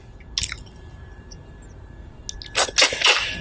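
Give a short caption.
Close-miked mouth sounds of someone eating steamed prawn, with wet chewing, smacks and crunchy clicks coming in bursts.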